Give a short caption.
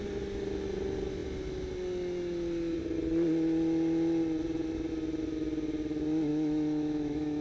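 Kawasaki Ninja ZX-25R's 249 cc inline-four through a Best3 aftermarket exhaust, running at high revs with the pitch easing slowly down.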